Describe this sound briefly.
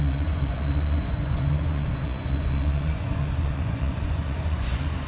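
Loud steady rush of floodwater.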